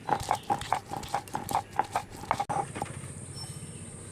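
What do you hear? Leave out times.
Stone roller of a shil-nora knocking and grinding on the grooved stone slab as it crushes garlic and ginger into paste.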